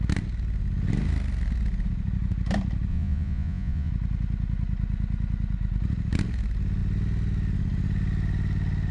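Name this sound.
motorcycle exhaust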